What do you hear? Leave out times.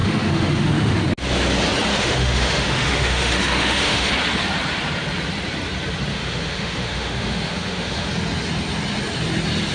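Truck engine running steadily with tyre noise on a wet road, heard from inside the cab.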